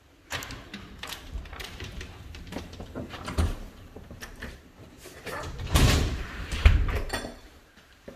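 A glass storm door being pushed open and swinging shut: a run of clicks and knocks, then two heavier thuds about a second apart near the end.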